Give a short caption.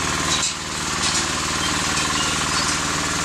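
Small engine of a motorized banana-cableway trolley running steadily as it hauls along the overhead cable.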